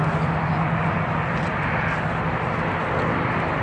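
A steady low engine-like hum over outdoor background noise; the hum weakens a little about halfway through.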